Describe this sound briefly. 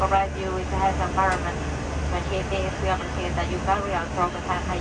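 Steady low drone of an Airbus A321 airliner cabin in flight, with a person speaking over it almost throughout.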